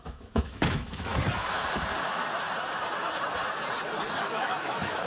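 A few heavy thuds about half a second in, then a sitcom studio audience laughing steadily.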